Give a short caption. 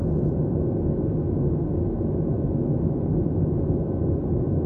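Steady cabin noise of a Boeing 737-700 in flight: an even rumble of airflow and its CFM56-7B engines, with a faint steady whine over it.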